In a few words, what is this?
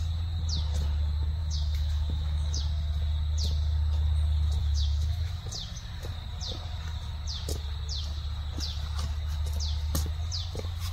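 bird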